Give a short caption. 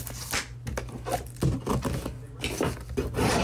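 Hands sliding, pressing and smoothing a vinyl sheet on a tacky Cricut cutting mat to get it straight: irregular rustles, rubs and sharp little taps and crackles.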